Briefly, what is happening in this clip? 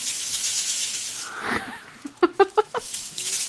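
Crinkly rustling of a shiny plastic curled-ribbon gift bow being handled and pressed onto a baby's head, in two stretches. Short bursts of soft laughter come in between.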